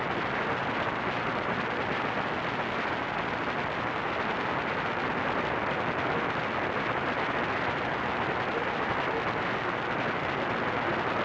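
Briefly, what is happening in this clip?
Steady static hiss from an AM radio receiver tuned to 1490 kHz, the noise of long-distance reception of a weak station signal.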